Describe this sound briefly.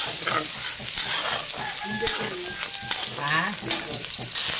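Chopped shrimp and minced aromatics sizzling in hot oil in a steel wok, with a metal spatula scraping and stirring.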